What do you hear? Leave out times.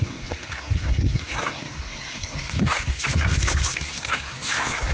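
A landing net dunked and shaken in the water, splashing and sloshing as it empties a load of cicadas.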